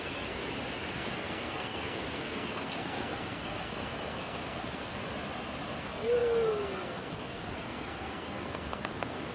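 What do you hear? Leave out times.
Shallow river rushing steadily over rocks and small cascades.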